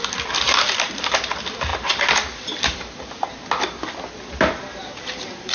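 Trading-card box and foil-wrapped card packs being handled on a table: scattered taps and clicks as the packs are lifted out and stacked, with some crinkling of the foil wrappers. Two sharper knocks stand out, one just after it begins and one about four seconds in.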